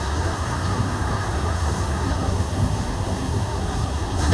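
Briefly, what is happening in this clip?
Footsteps through tall grass over a low hum, with birds chirping.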